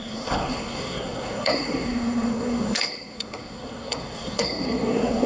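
Sharp metallic clicks and taps, about five of them, each with a short ring and the loudest a little past halfway: a bicycle brake lever's metal clamp and tools knocking against the handlebar as the lever is refitted.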